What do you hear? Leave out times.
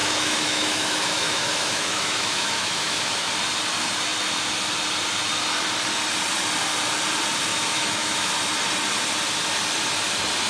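Vax 2000 tub canister vacuum cleaner running steadily, its turbo brush head worked over carpet.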